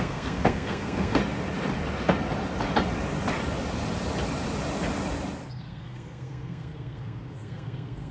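Train coaches rolling past close by, a steady rumble with sharp clicks as the wheels cross the rail joints. About five and a half seconds in this cuts off abruptly to a much quieter outdoor background with a few faint high chirps.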